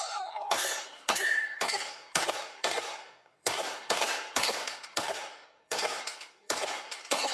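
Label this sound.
gunshot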